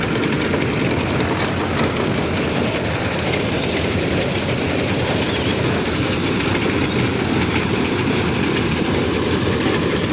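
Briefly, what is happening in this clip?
Massey Ferguson combine harvester running steadily, its mechanical noise growing louder throughout.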